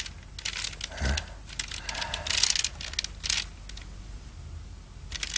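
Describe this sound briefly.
Handling noises: rustling as fur pelts in a chest are shifted, with scattered small clicks and clatters as a string of beads is fingered.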